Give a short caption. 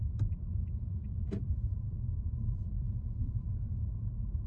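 Wind buffeting the microphone outdoors: a loud, fluttering low rumble.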